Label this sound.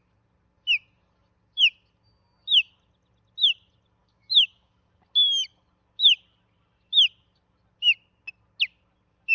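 osprey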